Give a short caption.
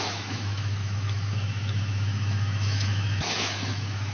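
Capacitor-discharge CNC stud welder with five weld guns firing studs into sheet metal.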